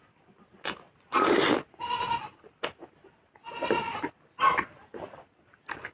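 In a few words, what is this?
animal call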